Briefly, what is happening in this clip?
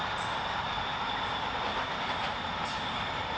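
Long intermodal freight train of container wagons rolling past at speed: a steady, loud rolling noise with thin high squealing tones from the wheels and the odd click.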